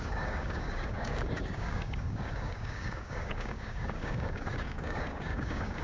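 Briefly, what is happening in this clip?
Wind rushing over the microphone of a mountain bike's onboard action camera on a fast descent, mixed with the tyres rolling over dirt and rock and the bike rattling. The loud, steady rush never lets up, with short crackles scattered through it.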